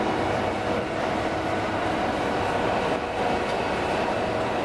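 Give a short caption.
T2120 deep hole drilling machine running: a steady, loud mechanical drone with several held humming tones over a rushing noise, unchanging throughout.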